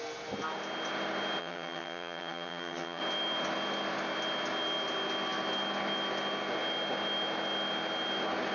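Steady machinery running with a low hum and a constant high whine, starting about half a second in, from the powered flight control equipment being run for flight control surface testing on a Vulcan bomber.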